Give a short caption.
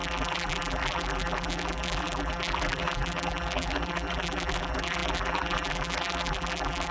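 Steady patter of falling water on a surface, like rain.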